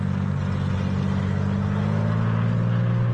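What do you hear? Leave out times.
1972 Datsun 240Z's freshly rebuilt inline-six running at idle, its speed sagging and picking up again a few times. The uneven idle is put down to its twin carburettors, which probably need adjusting to each other.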